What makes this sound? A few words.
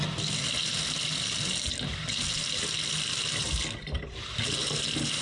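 faucet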